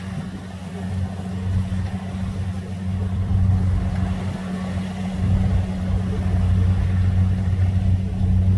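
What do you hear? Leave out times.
Kubota DC70 combine harvester's diesel engine running steadily under load as it cuts and threshes rice: a continuous low hum.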